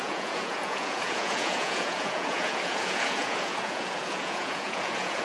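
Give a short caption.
Steady harbour ambience: wind on the microphone and choppy water, an even hiss with no distinct engine tone.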